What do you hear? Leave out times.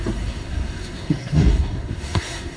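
Double-decker bus running, heard from inside.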